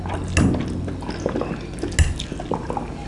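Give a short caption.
Fork and spoon clinking against a glass dish and bowl of noodle soup.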